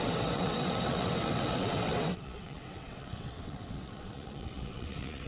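F-35B's jet engine whining close by with steady high tones over a loud rush. About two seconds in it cuts to a quieter, more distant jet engine noise as the jet moves along the runway.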